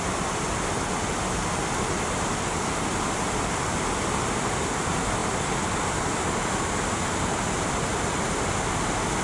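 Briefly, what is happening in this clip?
Steady rushing of a fast river over rocks and a weir: an even, unbroken hiss of water.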